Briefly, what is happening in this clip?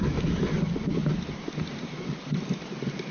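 Handling noise: rustling and light knocks of clothing and fishing gear against the camera.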